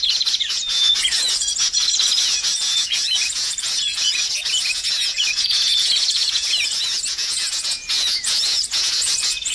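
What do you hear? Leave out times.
Dense, continuous chorus of noisy sooty-headed bulbul (kutilang) calls mixed with the chirps of small birds: a bird-lure recording used to draw wild birds in.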